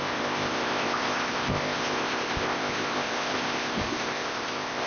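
Steady rushing of fast-flowing floodwater in a channel, fading in at the start, with a few faint low thumps.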